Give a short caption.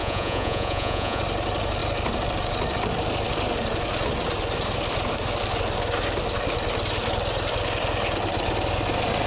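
Ural Tourist sidecar motorcycle's flat-twin engine running steadily while riding over rough field tracks.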